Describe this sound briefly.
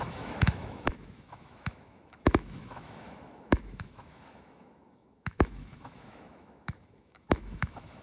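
Hardcore Pyro Bloody Spawn Kill, a 19-shot consumer firework cake, firing shot after shot.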